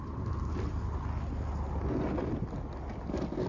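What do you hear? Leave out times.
A 1999 Chevy Suburban's engine runs steadily while its straight plow blade pushes and scrapes snow, with irregular scraping surges and occasional knocks from the blade.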